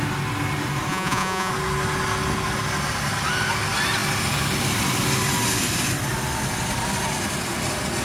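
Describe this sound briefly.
Theme-park ambience beside a steel launched roller coaster.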